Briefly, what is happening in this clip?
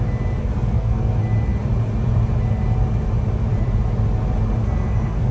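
Cab noise of a 1989 Suzuki Carry supercharged 550cc kei truck cruising at highway speed: a steady engine and road drone. Over it.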